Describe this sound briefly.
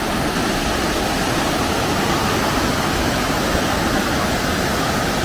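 Steady rushing of falling water from a waterfall.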